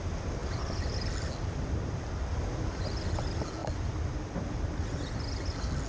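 Wind buffeting the microphone in a steady low rumble, with choppy water lapping and splashing in recurring bursts every second or two. A single sharp click a little under four seconds in.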